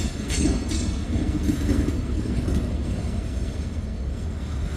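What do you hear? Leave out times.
Loaded freight train boxcars rolling past close by: a steady low rumble with wheels clacking over the rail joints and sharp clanks now and then.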